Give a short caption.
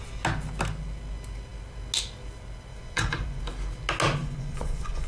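Small screwdriver working screws out of a drone's plastic body: a handful of faint, scattered clicks and taps.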